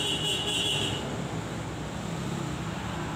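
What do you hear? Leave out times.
Steady traffic noise of vehicles running past, rising and falling.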